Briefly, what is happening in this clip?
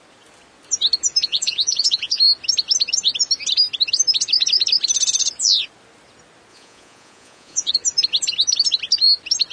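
European goldfinch singing.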